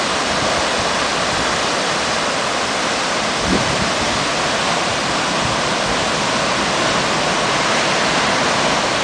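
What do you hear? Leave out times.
Ocean surf breaking over a rocky lava reef shoreline: a steady, unbroken rush of white water, with wind on the microphone.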